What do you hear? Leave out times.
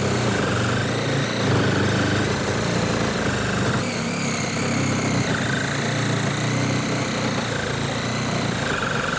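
Cordless reciprocating saw with a 9-inch carbide-tooth blade cutting through a thick square wooden post, the motor running flat out with a steady, slightly wavering whine over the rasp of the blade in the wood.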